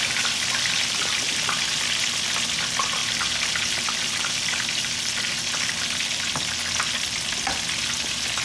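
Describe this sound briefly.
Chicken drumsticks frying in hot oil, a steady even sizzle.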